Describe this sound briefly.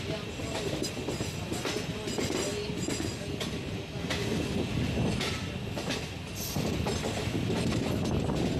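Deccan Queen express coaches rolling out of the station: wheels clattering in irregular clicks over rail joints and points over a steady rumble, heard from the open coach door.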